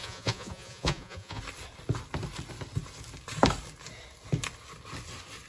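Wooden spoon knocking and scraping in a stainless steel pot as thick, sticky fufu dough is stirred hard: irregular knocks roughly once a second, the loudest a little past the middle.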